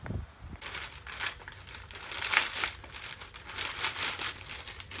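Plastic packaging crinkling and rustling in irregular crackles as it is handled and unwrapped, after a couple of low bumps at the very start.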